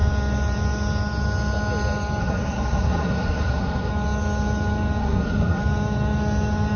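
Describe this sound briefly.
Engine-electric hybrid quadcopter (eirobotix D130 X4) in flight, its onboard combustion engine and propellers making a steady droning hum that holds one pitch.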